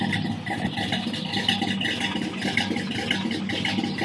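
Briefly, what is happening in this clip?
A 305 HO small-block V8 with a Lunati Voodoo cam, breathing through headers, no catalytic converter and Flowmaster 40 series mufflers, idling at the dual rear exhaust tips while warming up. The idle is steady in level but choppy and pulsing, the lope of the aggressive cam.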